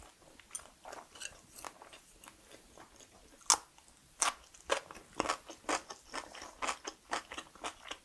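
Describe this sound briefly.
Close-miked biting and chewing of a skin-on sausage, its casing crunching between the teeth in many short clicks.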